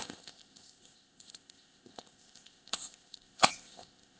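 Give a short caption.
Irregular sharp clicks and knocks, with a few short crackly tearing sounds, from food being handled and cut.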